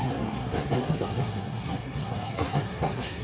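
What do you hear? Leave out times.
Yokohama Municipal Subway 3000R train running, heard from inside the passenger car: a steady rumble with the wheels knocking over rail joints several times, and a faint high whine rising slowly in pitch.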